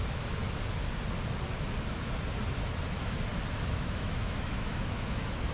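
Steady, loud rush of Niagara Falls' falling water, an even unbroken noise with a heavy low end.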